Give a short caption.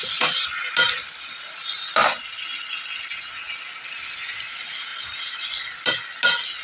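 Chicken pieces and sliced onions sizzling as they simmer in a sauce reducing to thicken, with a stirring utensil knocking against the pan in clusters of sharp taps.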